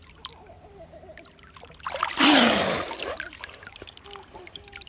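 A child surfacing from shallow river water: a loud splash of water pouring off him about two seconds in, trailing off into softer trickling and drips.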